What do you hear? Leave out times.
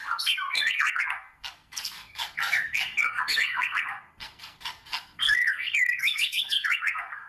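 White-rumped shama singing.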